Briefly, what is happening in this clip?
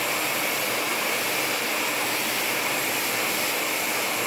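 Handheld hair dryer running steadily.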